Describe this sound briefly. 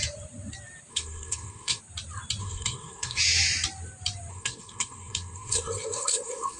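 Hand stone crushing and grinding garlic cloves on a wet slab: scattered taps and knocks.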